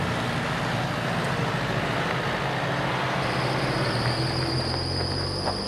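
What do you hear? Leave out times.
4WD utes' engines pulling slowly up a rutted dirt climb, with tyres grinding over the rocks and dirt.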